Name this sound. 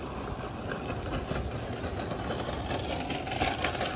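street ambience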